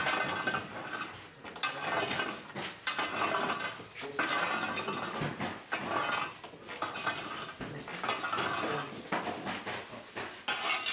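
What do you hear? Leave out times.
Metal kitchenware clattering and clinking over and over, with scraping in between, as in busy work in a bakery.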